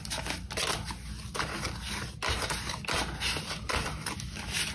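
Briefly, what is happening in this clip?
Paper banknotes being handled and counted by hand: soft rustling and flicking of bills, with a few sharper snaps.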